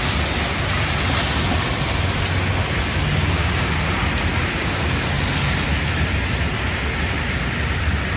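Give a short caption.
City street traffic on wet pavement: a steady low rumble of engines with the hiss of tyres on the wet road, under the patter of rain.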